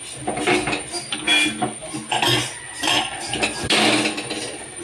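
Metal pressure cooker lid being worked open: about five sharp clinks and clanks of metal on metal, some ringing briefly, with the loudest knock about four seconds in.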